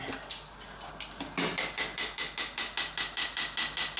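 Rapid, even tapping on a sieve, about five taps a second, starting about one and a half seconds in: flour and cocoa being sifted into a mixing bowl.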